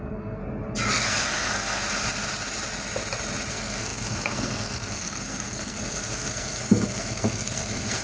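Dosa batter sizzling on a hot, oiled tawa. The sizzle starts suddenly about a second in, as the batter meets the hot pan, and goes on steadily while a steel ladle spreads it.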